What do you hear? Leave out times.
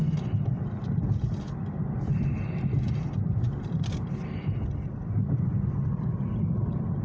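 Steady low rumble of a car's engine and road noise heard inside the cabin on the move. Scattered light clicks and rustles from plastic DVD cases and a bag being handled sound over it.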